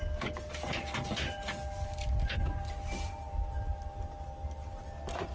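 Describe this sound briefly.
A few sharp clacks and knocks of a Mazda Miata's plastic front lip spoiler and bumper being handled.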